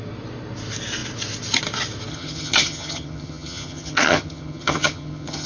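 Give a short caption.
Cardboard phone box being opened by hand: a paper seal tearing, cardboard sliding and scraping apart, and light taps and clicks against a wooden desk, over a steady low hum.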